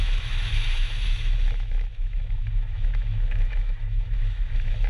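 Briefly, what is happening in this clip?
A BMW 320 rally car driving fast on a snow-covered track, heard through a camera microphone mounted outside the car. Wind buffets the microphone with a heavy, steady low rumble, mixed with engine and tyre noise.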